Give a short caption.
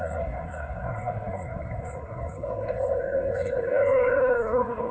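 Several distant outdoor warning sirens, including Federal Signal 2001s, sounding together during a test, their tones overlapping. Most hold a steady alert tone that drifts slowly as the sirens rotate.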